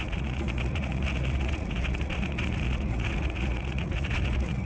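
Loud, steady running noise of a moving vehicle, engine and road rumble, with wind on the microphone.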